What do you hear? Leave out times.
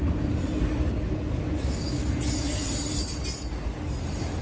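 Autorack freight cars of a passing freight train rolling by close at hand: a loud steady rumble of steel wheels on rail.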